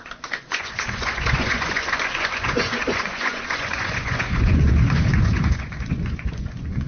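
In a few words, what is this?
audience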